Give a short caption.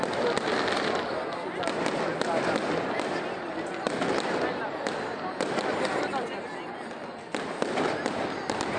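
Aerial fireworks going off overhead in a rapid series of pops and crackles, over the continuous chatter of a large crowd.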